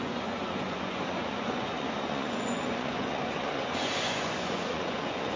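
City street traffic ambience: a steady wash of vehicle noise, with a hiss from about three and a half seconds in lasting nearly two seconds.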